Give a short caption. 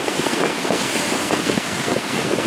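Storm wind buffeting the microphone over rough sea waves breaking and splashing against shore rocks.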